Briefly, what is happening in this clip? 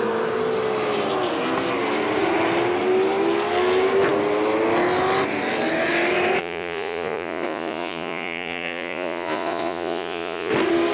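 Race car engines.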